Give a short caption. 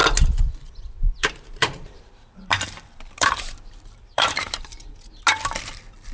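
Pieces of split firewood dropped one by one into a tandoor's fire pit.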